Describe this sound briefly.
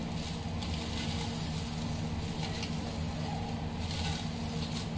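Dry vermicelli being crushed and snapped by hand on a tray, giving faint crackling in patches. Under it runs a steady low hum, which is the loudest thing throughout.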